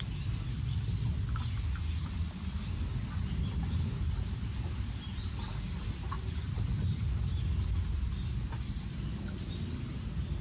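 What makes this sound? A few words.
drink can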